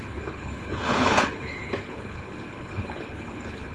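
Hands pulling apart a whole cooked chicken: soft wet tearing and squishing with a few small clicks, and a short noisy rush about a second in.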